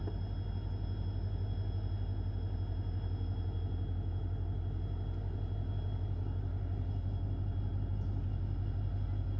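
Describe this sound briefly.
Two diesel locomotives, a WDP4D leading a WDM3D, pulling a passenger train away under power.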